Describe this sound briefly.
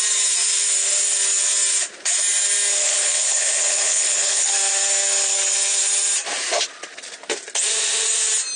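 Cordless DeWalt circular saw cutting MDF.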